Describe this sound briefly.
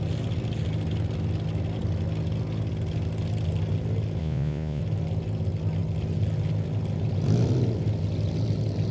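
Several front-wheel-drive race cars' engines running steadily together.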